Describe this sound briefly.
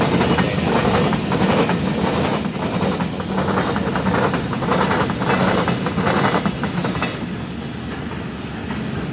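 Diesel locomotive and a long train of ballast hopper wagons passing close by: a steady rumble with a quick clickety-clack of wheels over the rail joints.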